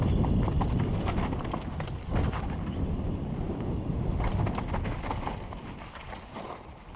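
Wind buffeting a helmet-mounted camera microphone over the rumble of tyres on a dirt trail, while the chain and frame of a Kona Operator downhill mountain bike rattle and clack over bumps. The wind rumble eases in the later part.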